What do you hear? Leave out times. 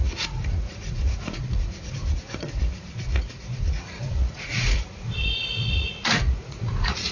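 Wax crayon rubbing on paper as a drawing is coloured in, in faint, even back-and-forth strokes.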